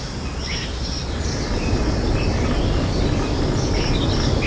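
Birds chirping in short, scattered calls over a low, steady background rumble.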